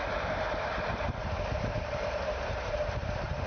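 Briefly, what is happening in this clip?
A string of diesel locomotives running light at high speed, heard from a car pacing alongside, with heavy wind and road rumble mixed in and a steady whine.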